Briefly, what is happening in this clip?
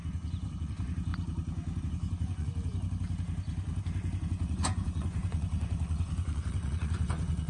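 Can-Am ATV engine idling steadily with a fast, even low pulse.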